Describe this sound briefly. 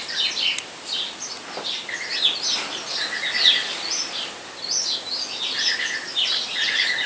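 Small birds chirping and twittering in a continuous busy chorus of quick high notes.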